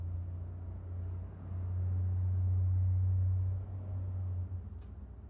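Steady low rumble of a motor vehicle engine running, strongest in the middle and dying away about four and a half seconds in.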